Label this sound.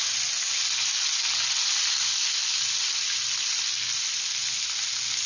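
frying meat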